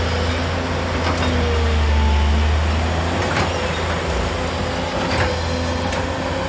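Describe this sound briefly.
JCB crawler excavator's diesel engine running steadily under load, with a steady hydraulic whine, as the machine dumps soil into a truck and swings its boom back down into the pit. Sharp metallic clanks come through it about half a dozen times.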